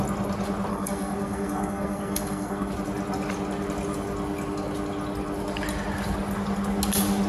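Desktop filament extrusion line running: its electric motors give a steady hum with several overtones, with a few faint ticks now and then.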